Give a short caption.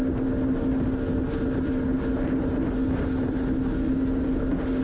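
Jet ski engine running steadily at speed over a constant rush of wind and water.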